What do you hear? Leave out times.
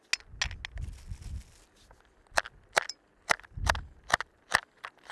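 A knife chopping carrots on a plastic cutting board.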